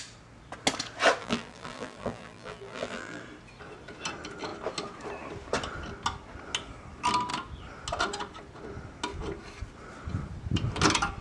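Locking pliers and steel brake springs clicking and scraping against a rear drum brake's backing plate as the shoe's springs and hold-down retainer are worked off, in irregular sharp metallic clicks with a denser run of them near the end.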